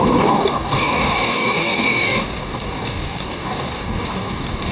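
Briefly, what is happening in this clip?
Scuba diver breathing through a regulator underwater.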